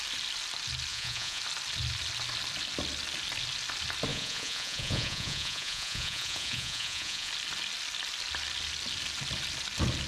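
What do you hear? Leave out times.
Steady sizzle of fish frying in hot oil on the stove, with a few soft knocks.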